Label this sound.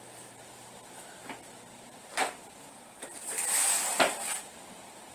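objects handled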